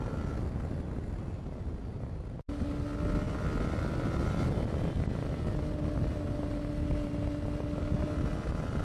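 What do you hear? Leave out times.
Motorcycle engine running on the move, its pitch rising and falling with the throttle, getting steadily louder.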